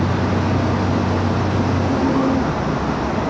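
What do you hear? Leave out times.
Passenger-cabin sound of a 2009 MAN Lion's Classic city bus under way.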